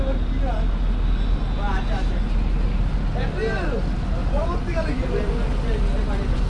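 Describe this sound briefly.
Six-cylinder engine of a river launch running steadily under way, a constant low drone heard from the deck.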